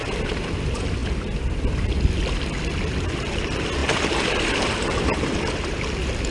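Wind buffeting the microphone, with small sea waves lapping and splashing against the rocks at the water's edge.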